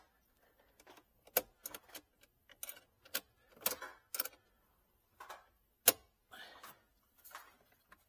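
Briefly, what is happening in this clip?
Irregular sharp clicks, taps and small knocks of hands unclipping a car battery's vent hose and handling the fittings around the battery.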